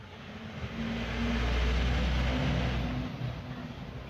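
A road vehicle passing by: a rumble and hiss that swells to a peak about two seconds in, then fades away.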